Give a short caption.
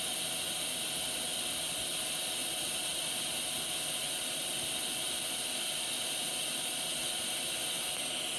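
A TIG welding arc on thin stainless steel hissing steadily.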